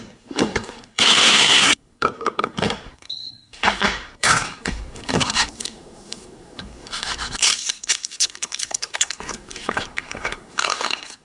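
Kitchen food-prep sounds: a small food chopper runs once for under a second, followed by knocks and clatter of a knife on a wooden cutting board, then quick clicks of a fork and whisk against a bowl as eggs are beaten.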